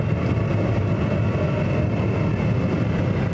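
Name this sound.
scrap metal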